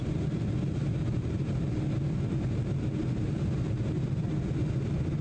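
Boeing 747-400 cabin noise: a steady low drone of jet engines and rushing air heard from inside the cabin on approach.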